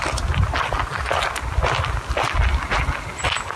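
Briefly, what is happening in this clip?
Footsteps on dry leaf litter and twigs along a forest path, at a steady walking pace.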